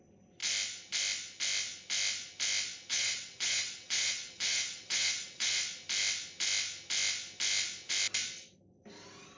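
De'Longhi Magnifica bean-to-cup coffee machine's 15-bar pump buzzing loudly during the rinse cycle in pulses of about two a second, with no water delivered: air is trapped in the pump. The buzzing stops about eight and a half seconds in, giving way to a fainter steady hum.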